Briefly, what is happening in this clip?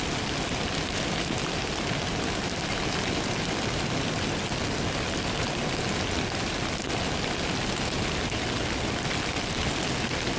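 Steady rain pattering on a window mixed with a wood fire crackling, its sharp pops scattered irregularly throughout.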